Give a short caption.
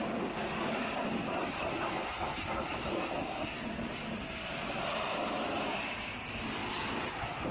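High-pressure washer jet hissing steadily as it sprays water onto a truck's wheels, tyres and underside, the spray sound changing a little as the jet moves over different surfaces.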